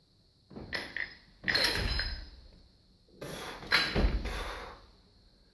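Barbell snatch repetitions: the loaded bar and its plates clatter as it is pulled and caught, the lifter's feet land on the platform, and a heavy thud comes about three and a half seconds in as the bar is lowered back down. The sounds come as short clanking, thudding spells with quiet between them.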